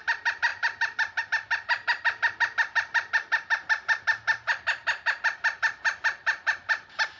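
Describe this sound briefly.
Pileated woodpecker calling.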